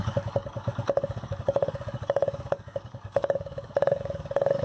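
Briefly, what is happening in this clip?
Honda motorcycle engine running through its exhaust silencer, which has a tape-wrapped drink can wired over the outlet as a home-made add-on muffler.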